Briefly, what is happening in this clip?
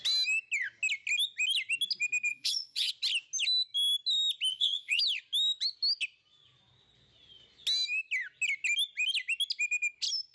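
Oriental magpie-robin (kacer) singing loudly in long phrases of rapid, varied whistles and chirps. A short phrase opens.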